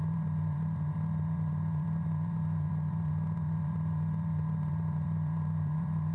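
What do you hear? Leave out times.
Breezer ultralight aircraft's engine and propeller running steadily in flight, a constant low drone.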